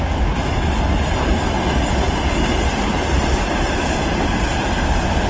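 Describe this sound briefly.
Freight train of tank cars and flatcars rolling past at steady speed.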